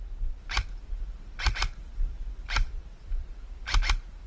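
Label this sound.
airsoft gun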